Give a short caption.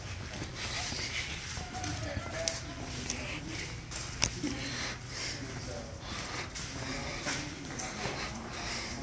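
Footsteps walking on a concrete shop floor with scattered small knocks, under a steady low hum and faint, indistinct voices in the background.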